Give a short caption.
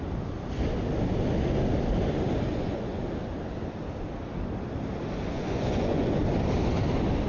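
Atlantic Ocean surf breaking on the beach.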